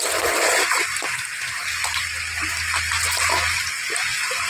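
Steady rush of a shallow stream running over stones, with scattered small clicks and taps from eating and handling food. A low hum comes in for about two seconds in the middle.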